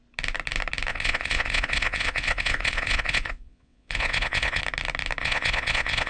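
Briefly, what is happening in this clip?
Fast typing on a GAS67 mechanical keyboard with MMD Princess Tactile 60 g switches and SA-profile ABS keycaps.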